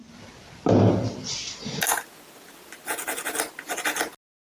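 A heavy thump about a second in and a sharp knock near two seconds, then a pencil scratching in several short strokes as it marks out a maple axe-handle blank.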